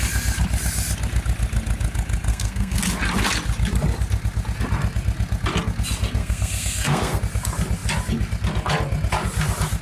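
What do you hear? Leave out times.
A Troll mini excavator's engine runs steadily throughout, under scattered cracks and clatter of wooden planks being broken and shifted.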